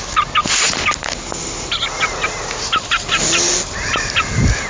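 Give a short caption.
A young Shamo chicken peeping: short, high calls in quick runs of several, with pauses between runs.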